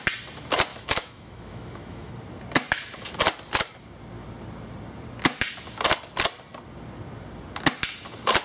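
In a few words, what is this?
airsoft shotgun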